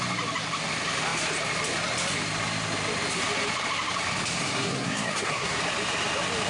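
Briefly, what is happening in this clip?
An off-road competition 4x4's engine runs steadily.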